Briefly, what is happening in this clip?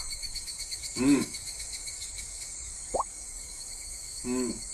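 Steady shrill drone of a summer insect chorus.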